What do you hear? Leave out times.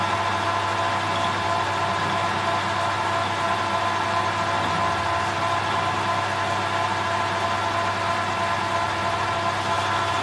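Metal lathe running steadily, its headstock gearing giving a hum with several steady whining tones, as a cutter turns a round bar held in the chuck.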